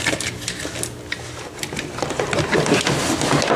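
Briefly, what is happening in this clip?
Wiring harness being pulled through a snowmobile's plastic dash fairing.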